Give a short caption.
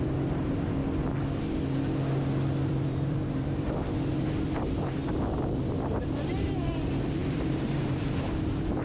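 Motorboat under way at a steady cruising speed: a constant engine drone mixed with wind buffeting the microphone and water rushing past the hull.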